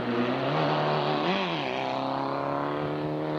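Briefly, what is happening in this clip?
Small hatchback race cars' engines running at high revs under hard acceleration, the note climbing slowly in pitch.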